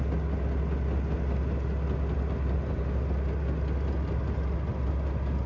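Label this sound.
engine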